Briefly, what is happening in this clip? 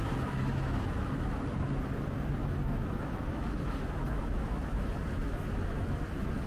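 City street traffic.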